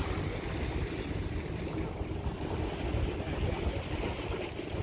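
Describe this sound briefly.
Wind buffeting the microphone, a rough rumble that flutters unevenly, over a steady wash of choppy water.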